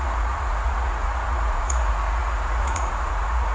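Steady low electrical hum and hiss from the desk microphone, with a few faint, short computer-mouse clicks about one and a half and two and a half seconds in.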